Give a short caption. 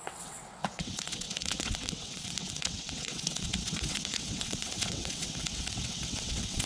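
Small campfire of dry sticks in a stone ring burning.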